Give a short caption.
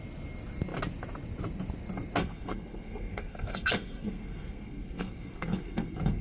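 Scattered light knocks and clicks from handling the metal hatch lid of a generator housing.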